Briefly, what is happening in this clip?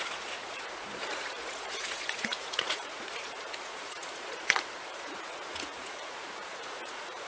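A creek runs steadily over stones while a shovel digs gravel from the streambed and tips it into a bucket. Scattered stony scrapes, rattles and splashes sit over the water.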